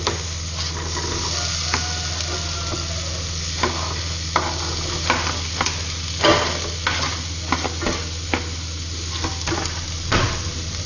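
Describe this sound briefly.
Butter sizzling in an enamelled pan while diced apples are scraped into it and stirred with a wooden spatula, the spatula clicking and knocking against the pan and board.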